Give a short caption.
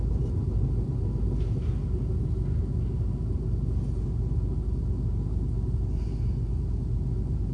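Low steady rumble of a city bus's engine and running gear heard from inside the passenger cabin, with a few faint rattles and clicks now and then.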